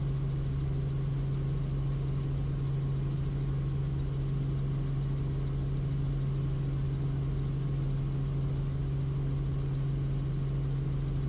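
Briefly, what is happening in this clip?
Helicopter in flight heard from inside the cabin: a loud, steady drone of engine and rotors, with a strong low hum over an even rushing noise that does not change.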